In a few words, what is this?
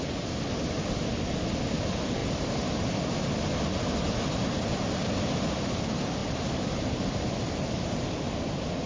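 ocean waves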